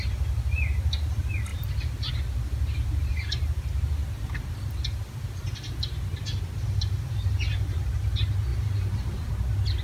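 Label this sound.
birds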